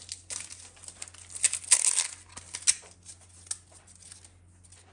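Forced Induction Interchillers thermal blanket, a foil-faced sticky-backed heat-shield sheet, crinkling and rustling as it is unwrapped and unfolded by hand, loudest about two seconds in. A steady low hum runs underneath.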